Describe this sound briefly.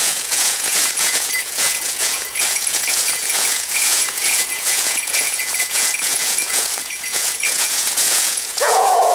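Continual rustling and crackling of dry leaf litter and brush underfoot.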